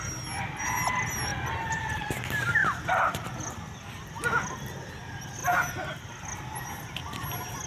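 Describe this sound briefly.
A puppy giving short yelps and whimpers now and then.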